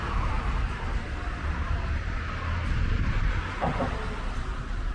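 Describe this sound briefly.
Street traffic.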